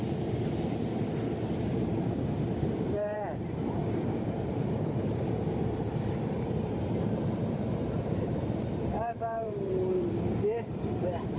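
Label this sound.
ambient noise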